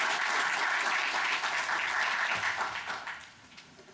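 Audience applauding, dying away a little under three and a half seconds in.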